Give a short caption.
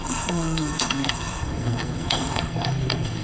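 Sharp metallic clicks and taps from hand work at a hose fitting on a truck's engine and gearbox.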